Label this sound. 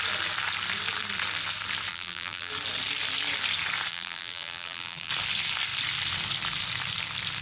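frying oil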